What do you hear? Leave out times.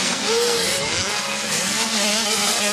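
Several motocross bike engines revving hard at once, their pitch rising and falling over and over as they accelerate and shift, over a steady low hum.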